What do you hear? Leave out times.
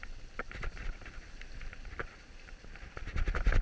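Mountain bike descending a rough, muddy dirt trail, heard from a camera on the bike.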